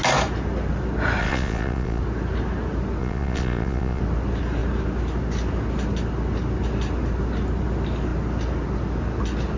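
A single sharp click from a pair of scissors, followed by faint rustling and small ticks as fabric is pulled and tucked over the edge of the ottoman.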